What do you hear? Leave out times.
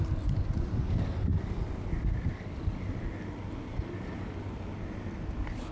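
Wind rumbling on an action-camera microphone, with handling noise and a few sharp clicks as a baitcasting rod and reel is worked.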